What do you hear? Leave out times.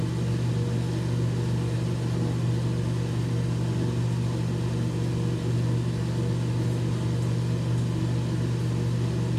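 A steady low machine hum that does not change.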